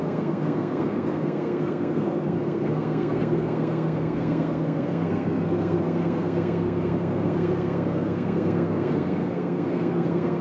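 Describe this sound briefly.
Car driving along a road, heard from inside the moving car: a steady drone of engine and tyre noise.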